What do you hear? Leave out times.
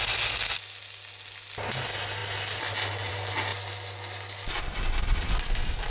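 Stick welder's arc crackling and sizzling as steel flat bar and pipe are welded, over a low steady hum.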